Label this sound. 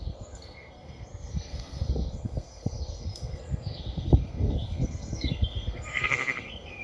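sheep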